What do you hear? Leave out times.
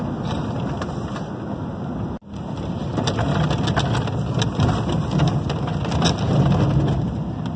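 Road and engine noise heard inside a moving car's cabin: a steady rush with a low engine hum.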